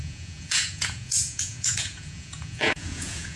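Light plastic clicks and taps from makeup packaging being handled: a lip gloss tube being closed and set down and a compact picked up, with long acrylic nails clicking on the plastic. About eight sharp clicks, the loudest about two and a half seconds in.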